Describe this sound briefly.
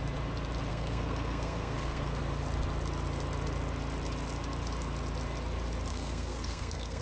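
Pressure washer's gas engine running steadily under the continuous hiss of a water spray hitting the house.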